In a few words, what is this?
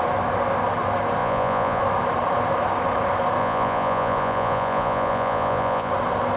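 electric locomotive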